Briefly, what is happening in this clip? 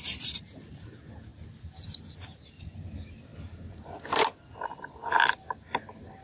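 Hand file scraping across the steel saddle of a hydraulic jack held in a vise, in rapid, even back-and-forth strokes.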